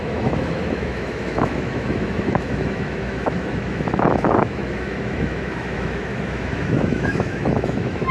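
Tugboat engine running steadily under wind buffeting the microphone, with a few short knocks. Near the end a ship's horn starts sounding one steady tone.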